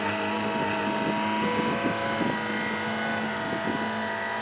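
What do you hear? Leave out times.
Telehandler diesel engine running as the machine manoeuvres and handles a container body, its pitch drifting slightly.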